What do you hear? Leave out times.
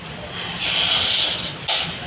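Dry rice being scooped with a plastic cup from a plastic bin and poured into a stainless steel pot: a few short spells of grains rushing and rattling onto the metal, and several sharp knocks of the cup against the pot and bin.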